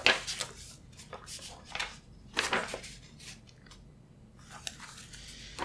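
Paper pages of a sketchbook being turned and handled: several short rustles and crinkles of paper, the loudest just after the start and near three seconds in.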